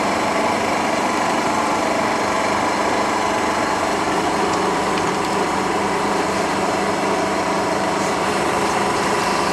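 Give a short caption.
Yamaha Gear scooter's small single-cylinder engine running steadily.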